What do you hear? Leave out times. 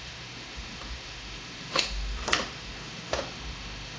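Close-up eating sounds.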